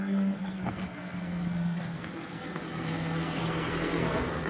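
A steady motor drone that slowly sinks in pitch, with a hiss building up near the end.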